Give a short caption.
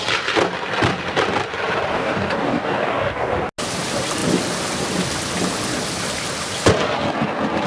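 Thunderstorm.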